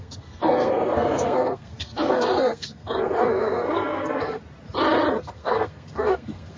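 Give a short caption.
Two rat terrier–chihuahua mix puppies growling at each other as they play-fight.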